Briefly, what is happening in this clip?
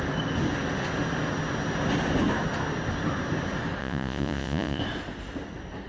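Pullman-Standard R46 subway car running along open track, heard from inside at the front window: a steady rumble of wheels and motors.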